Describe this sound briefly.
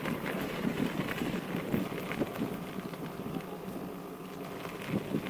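Mountain bike rolling over a gravel track: a steady crunch of tyres on loose stones, with scattered clicks and rattles.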